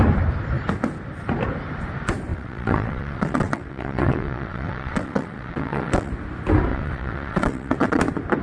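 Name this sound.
fireworks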